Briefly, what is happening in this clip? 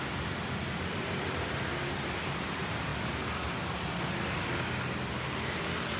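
Busy street traffic.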